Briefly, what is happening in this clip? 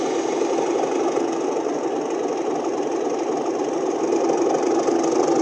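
Model Class 31 diesel locomotive's ESU Hifi sound decoder playing its diesel engine sound through the loco's small speaker, a steady engine drone under way.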